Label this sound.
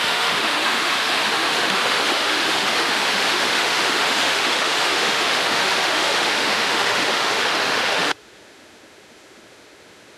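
stream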